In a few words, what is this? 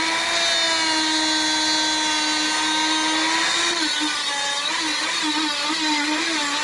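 oscillating multitool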